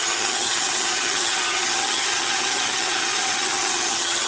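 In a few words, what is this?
beveling machine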